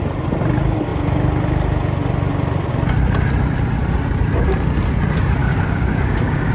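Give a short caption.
Tractor engine running steadily while towing a boat on its trailer over beach sand.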